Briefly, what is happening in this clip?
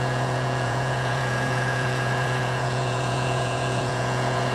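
An 8 hp outboard motor running at a steady speed, pushing an inflatable boat along. It makes a constant, even drone with a strong low hum that does not change in pitch.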